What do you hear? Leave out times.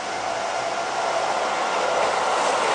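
Keisei Main Line trains at a level crossing.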